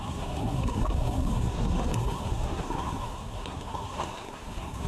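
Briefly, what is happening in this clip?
Mountain bike rolling fast downhill on a dirt trail: a steady rush of tyre noise and wind on the camera microphone, with a few sharp clicks and rattles from the bike over bumps.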